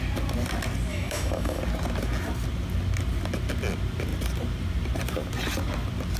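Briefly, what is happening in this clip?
Cardboard model box being turned over and handled by hands: scattered light rustles, scrapes and clicks of the card.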